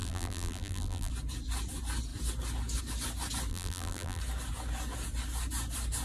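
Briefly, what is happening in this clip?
Old cotton shirt rubbing Tan-Kote finish into a leather knife sheath: faint, steady cloth-on-leather rubbing made of many small quick strokes as the finish is worked into the leather.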